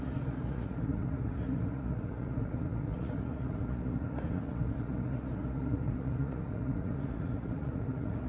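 Steady low machine hum with a faint fixed tone, unchanging throughout, with a few faint soft clicks.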